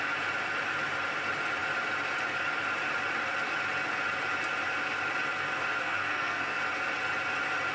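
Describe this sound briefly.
Metal lathe running steadily as a finishing tool bores out the bearing seat of an electric motor bearing housing, taking a 0.75 mm cut. A steady high whine sits over the even machine noise.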